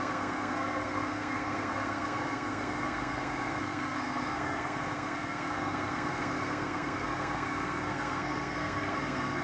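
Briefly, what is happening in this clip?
Front-loading washing machine running with its drum turning: a steady motor hum with a few constant tones over a dense mechanical whir.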